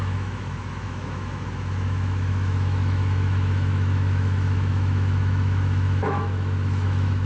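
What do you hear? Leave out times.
Steady low drone of a truck-mounted hydraulic auger rig running as its LoDril auger drive bores down into the ground.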